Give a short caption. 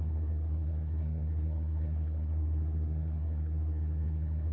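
Heavy truck's diesel engine heard from inside the cab, a steady low drone as it pulls uphill under load, holding an even pitch with no shifts.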